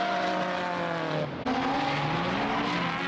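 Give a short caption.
Drift cars sliding through corners in tandem, their engines revving hard and rising and falling in pitch again and again, with tyres screeching underneath.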